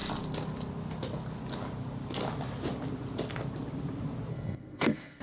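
Steambow Stinger repeating crossbow firing a single bolt about five seconds in: one sharp snap. Before it there are a few faint clicks.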